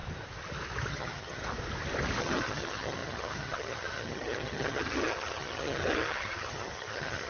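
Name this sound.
waves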